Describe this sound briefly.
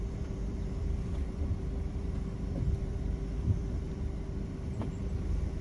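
Car engine and low cabin rumble heard from inside the car as it creeps into a parking space and stops, with a few sharp clicks.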